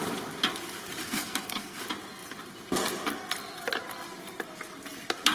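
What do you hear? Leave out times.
Irregular clicks and knocks of kitchen work over a steady background hiss.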